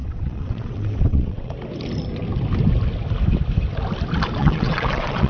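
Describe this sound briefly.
Wind rumbling and buffeting on the microphone over the wash of sea water at a rock seawall.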